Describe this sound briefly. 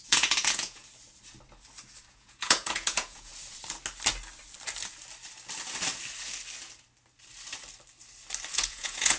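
Cardboard packaging being opened and handled: rustling, scraping, tearing and light knocks of cardboard against the desk in irregular bursts.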